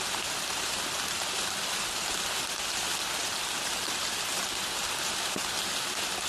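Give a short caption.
Steady rain falling, an even hiss with single drops tapping a little louder now and then.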